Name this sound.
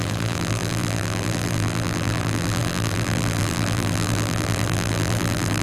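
light aircraft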